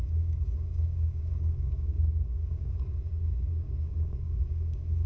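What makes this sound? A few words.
jet ski engine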